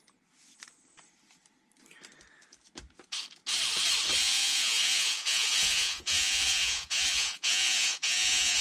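Cordless electric screwdriver driving a screw into an RC truck's front end. About three and a half seconds in, its motor runs for about two seconds, then goes in about five shorter bursts as the screw is run home. Before that, only faint clicks of small parts being handled.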